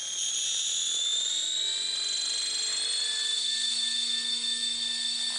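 Radio-controlled helicopter's motor and rotor running at flying speed as it lifts off and hovers: a loud, high-pitched whine that drifts slightly in pitch, with a lower hum joining about halfway through.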